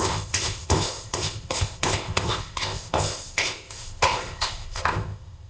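A bamboo spatula scraping and stirring semolina around a nonstick pan as it roasts, in quick repeated strokes of about three a second that fade away near the end.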